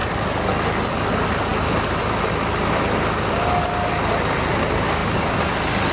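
Steady, even rushing noise of an open-air building site, with no single clear source standing out.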